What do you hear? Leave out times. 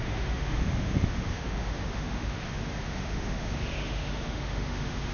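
Steady traffic noise from a busy multi-lane city road: a constant hiss over a low rumble.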